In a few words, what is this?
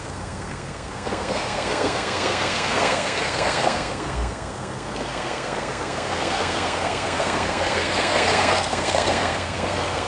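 wind and waves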